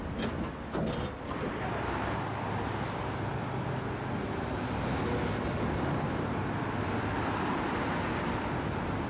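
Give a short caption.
Three-section articulated Ganz tram running on street rails as it passes and pulls away, a steady rolling rumble of wheels on track.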